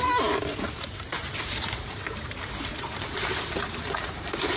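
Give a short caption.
Asian elephants chewing and crunching corn stalks.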